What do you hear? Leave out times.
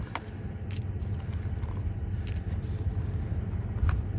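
.223 cartridges clinking and clicking against each other as they are handled and loaded into an AR-15 magazine: a few sharp metallic clicks scattered through, over a steady low rumble.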